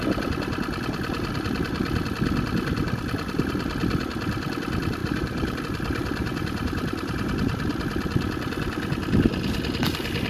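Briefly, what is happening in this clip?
Small boat's motor running steadily with an even hum, over an uneven low rumble.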